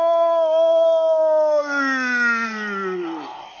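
A football TV commentator's long, drawn-out shout on a goal. He holds one high note for about two seconds, then his voice slides down in pitch and dies away.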